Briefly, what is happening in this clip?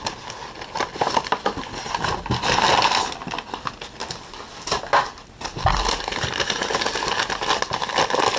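Newspaper wrapping being crumpled and torn off a small parcel by hand.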